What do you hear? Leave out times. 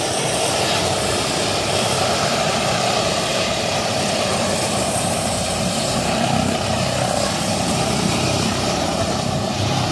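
Helicopter flying low and coming in to land.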